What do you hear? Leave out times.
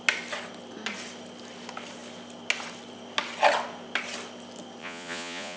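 Wooden chopsticks stirring raw chicken wings coated in flour in a plastic bowl: irregular clicks and scrapes as the sticks knock the bowl and turn the wings.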